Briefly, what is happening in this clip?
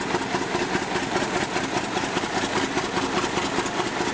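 1925 American LaFrance Type 75 pumper's engine running steadily while it drives the fire pump at draft, with a hose stream flowing. It is loud, with a fast, even beat of exhaust pulses.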